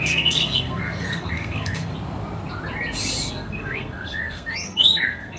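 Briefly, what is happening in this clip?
Caged songbirds chirping and singing in short, scattered phrases.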